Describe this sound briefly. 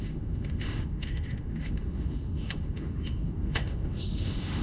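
Small clicks and taps of hands handling a fishing hook, soft-plastic worm and baitcasting reel, over a steady low rumble of breeze on the camera microphone.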